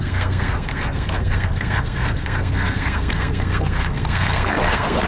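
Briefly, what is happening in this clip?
Sounds aboard a fishing boat.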